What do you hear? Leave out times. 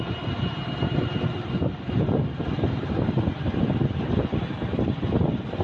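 Moving-vehicle noise: a loud, uneven rumble of engine and road with wind buffeting the microphone.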